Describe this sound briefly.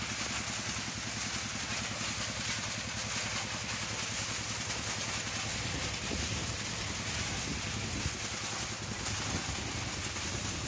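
Dongfeng stationary diesel engine running steadily, turning a belt-driven rotating wire-mesh trommel screen on a mini stone crusher, with a continuous rattle of gravel tumbling through the mesh.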